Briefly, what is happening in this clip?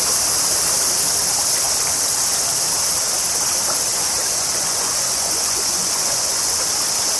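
Shallow mountain stream babbling over rocks: a steady rushing of water with a strong high hiss.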